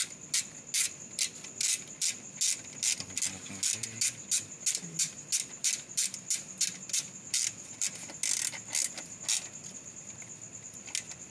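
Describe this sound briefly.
Ratchet wrench worked back and forth in quick, even strokes.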